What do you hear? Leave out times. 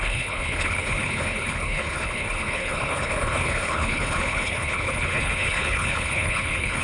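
Adventure motorcycle riding at a steady pace on a gravel road.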